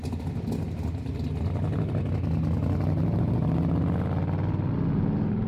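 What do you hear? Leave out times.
Big-block Boss 9 V8 of a 1969 Ford Mustang, bored to 521 cubic inches, running hard as the car drives.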